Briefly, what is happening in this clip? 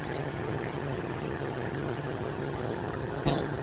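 Engine idling steadily with a low hum, broken by three short knocks.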